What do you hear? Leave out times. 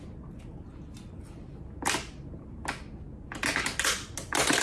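Thin plastic water bottle crackling and popping as it is drunk from.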